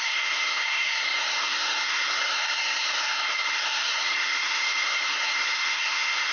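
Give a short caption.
CNC router's 1.7 kW spindle running at a steady high-pitched whine as a 10 mm cutter mills a PVC block, over a continuous cutting noise from the plastic.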